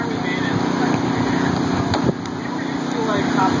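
Steady hum of the electric blower that keeps an inflatable basketball game inflated, with a couple of dull knocks of basketballs striking the inflatable. Voices come in near the end.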